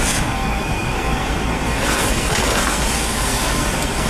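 Steady low hum and hiss of room noise, with a few faint brushing sounds as a hand and the camera move over the computer case.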